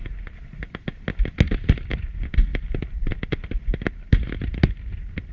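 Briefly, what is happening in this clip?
Aerial fireworks display.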